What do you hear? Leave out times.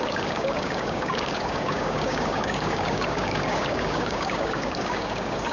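Whitewater river rapids rushing over rocks: a steady, unbroken wash of moving water with small splashes all through it.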